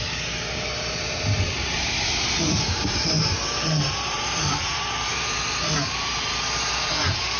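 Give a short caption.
A hammer tapping mushroom plug-spawn dowels into drilled holes in a birch log.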